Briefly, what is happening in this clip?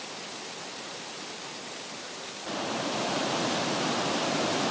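Steady rushing of a large waterfall, the Sainte-Anne River plunging in stages through the Sainte-Anne Canyon's rock gorge.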